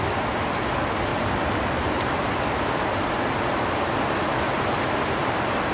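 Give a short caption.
Heavy rain pouring onto flooded paving, a dense, steady hiss of a downpour.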